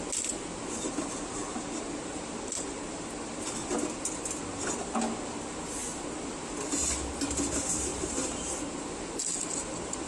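Scattered light taps and clinks of shallots and spices dropping into a metal pressure cooker, a few seconds apart, with a small cluster near the end.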